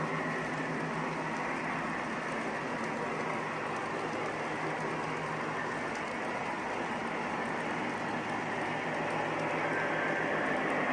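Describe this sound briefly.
O-gauge model freight cars rolling past on the track: a steady, fine clatter of metal wheels over the rails and joints.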